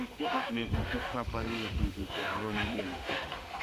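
A man's voice, heard as drawn-out, wavering pitched sounds that stop and start, over a low rumble.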